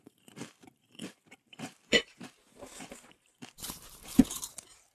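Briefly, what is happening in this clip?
A person chewing and crunching chicken feet: irregular crunchy bites and chewing.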